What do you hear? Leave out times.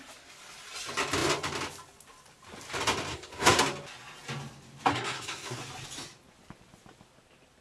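Irregular metallic clanks and knocks as the parts of a sheet-metal tent stove and its chimney pipe sections are handled and fitted together. There are several louder clatters, with bursts of them in the later part.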